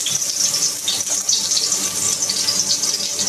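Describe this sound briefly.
Kitchen tap running steadily into a sink, with a few clinks and knocks of dishes.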